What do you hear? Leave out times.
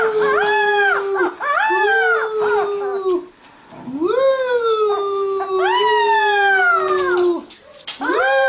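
A puppy howling in long, rising-and-falling notes.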